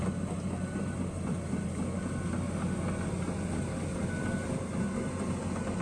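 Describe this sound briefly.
Komatsu long-reach excavator's diesel engine running steadily as the machine travels on its tracks, with its travel alarm giving short high beeps over and over.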